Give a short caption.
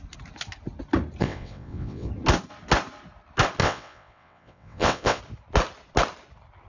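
A competitor fires a Limited-division competition pistol in rapid strings, mostly in quick pairs of shots.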